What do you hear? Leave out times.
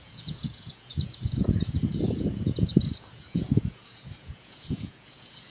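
Small birds chirping in quick high clusters throughout.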